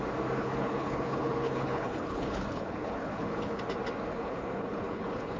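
Car engine and road noise heard from inside the cabin of a moving car: a steady hum.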